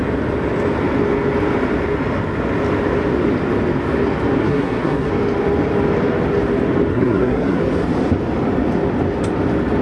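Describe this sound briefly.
1904 ASEA-built SSB A2 tram running along its rails, heard from its open front platform: a steady running noise of wheels and motor.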